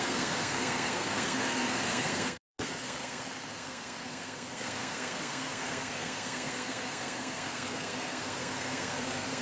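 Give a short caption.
Rows of spinning frames running in a yarn spinning mill: a loud, steady mechanical whir and hiss with a low hum underneath.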